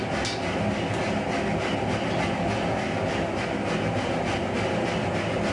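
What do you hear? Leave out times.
Gas forge burners running with a steady loud roar.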